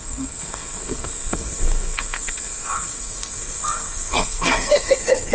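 A crow cawing, a quick run of about five caws near the end, over a steady high-pitched hiss, with a few light clicks.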